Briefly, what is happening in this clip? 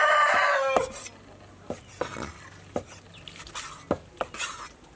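Cleavers chopping cooked pork and intestine on wooden chopping blocks: irregular sharp knocks throughout.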